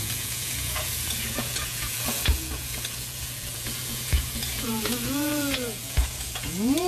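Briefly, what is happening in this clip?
Chopped onion, garlic and chilies sizzling steadily in hot oil in an aluminium wok, stirred with a metal ladle that knocks and scrapes against the pan now and then.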